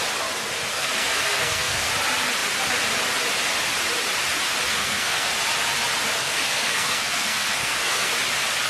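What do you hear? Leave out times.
Fountain water jets splashing into a basin, a steady even hiss of falling water.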